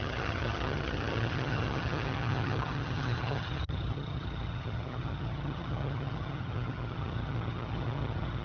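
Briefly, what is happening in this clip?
Land Rover Defender 90's engine running slowly at low revs as it crawls through a rocky stream crossing, over the steady rush of flowing water.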